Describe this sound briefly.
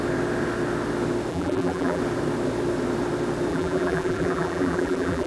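A steady hum with one constant mid-pitched tone, under an even faint hiss.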